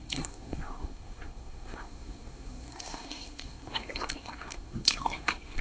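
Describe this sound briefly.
Close-miked eating of cream cakes and pastries: bites, chewing and many small wet mouth clicks and smacks, with a few crisper crunching bites.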